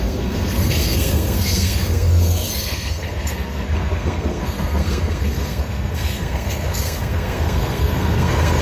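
Loaded covered-hopper grain train rolling past close by, its wheels rumbling and clacking on the rails with some squeal on the curve. Near the end the rear distributed-power diesel locomotive comes up working under power, and the sound grows louder.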